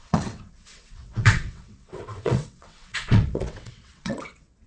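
Five knocks and thuds, about one a second, as kitchen items are handled on a worktop: a seasoning grinder set down and a glass olive-oil bottle picked up.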